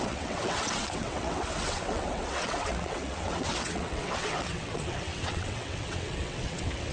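Water rushing over a concrete dam spillway and down the shallow stream below it, a steady wash of noise, with wind buffeting the microphone. Scattered short crunches and clicks run through it.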